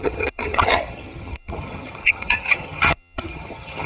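Screwdriver and small screws clinking and tapping on metal as the screws of a Brother KE-430C sewing machine's feed-mechanism covers are taken out. It comes as a handful of separate sharp clinks, broken by short silent gaps.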